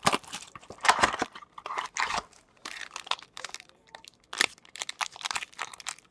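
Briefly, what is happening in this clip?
Plastic shrink wrap on a sealed trading-card box being slit with a box cutter, torn off and crumpled by hand: an irregular run of crackling and tearing.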